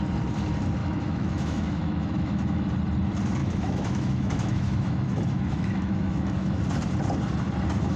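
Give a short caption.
Mercedes-Benz Citaro C2 city bus's diesel engine and drivetrain running steadily under way, heard from inside the passenger cabin, with road noise.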